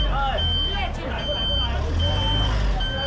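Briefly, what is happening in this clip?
A vehicle's reversing alarm beeping.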